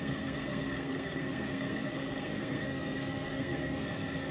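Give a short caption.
Stand-mounted pet grooming dryer blowing steadily: an even rush of air over a constant motor hum and a thin high whine.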